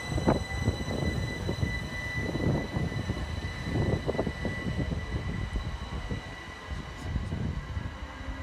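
c2c Class 357 Electrostar electric train running past the platform: wheels rumbling and knocking over the rail joints under a steady high electric whine, the rumble easing near the end as the train draws away.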